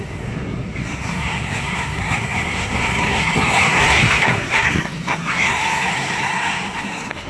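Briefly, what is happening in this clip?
Axial Yeti Score RC trophy truck's electric motor and drivetrain whining as it races over loose dirt, rising and falling in pitch as it speeds up and slows.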